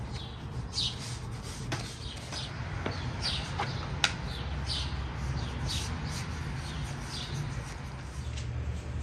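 Small birds chirping: short, downward-sweeping chirps repeating about once a second, stopping a couple of seconds before the end. Under them runs a steady low rumble, with a few soft clicks.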